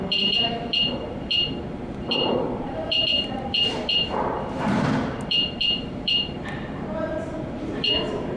neoscenes: Geiger counter in museum